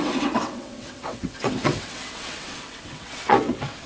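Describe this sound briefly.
Metal baking dish pulled out over the wire rack of a small DeLonghi countertop convection oven.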